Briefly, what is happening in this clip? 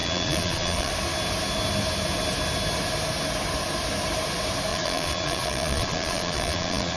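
SNCF 141 R steam locomotive hissing steam in a steady rush, with no puffing beats.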